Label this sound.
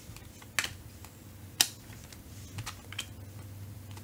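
trading cards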